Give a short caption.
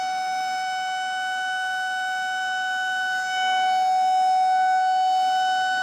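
Dam discharge warning siren sounding one long, steady, loud tone, the alarm given before the dam's gates release water into the river.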